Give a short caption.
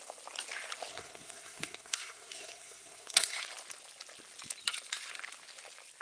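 A wok of duck pieces cooking in broth over the fire, crackling and bubbling. A sharp metal clank.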